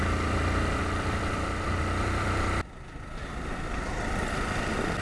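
Motorcycle engine running while riding along a road, a steady low note with a rush of noise over it. About halfway through the low engine note drops off abruptly and the sound turns noisier.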